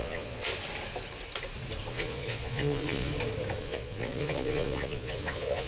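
Old gear oil trickling in a thin stream from a DSG DQ200 gearbox drain hole into a plastic bottle held against it, with a few sharp ticks, the loudest about half a second in.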